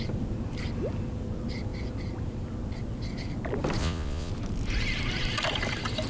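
Low wind rumble with a faint repeated chirp, then from about three and a half seconds in, water splashing and churning as a bluegill hooked on a topwater popper thrashes at the surface while it is reeled in.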